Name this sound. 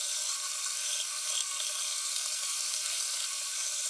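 file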